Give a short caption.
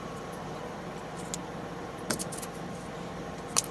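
Diagonal cutters snipping and handling the wire legs of axial diodes: a few sharp clicks.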